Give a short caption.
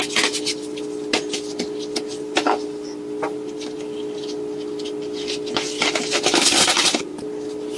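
Thin, floury sheets of rolled dough being lifted, shaken and folded by hand: soft rustling and flapping with scattered light taps.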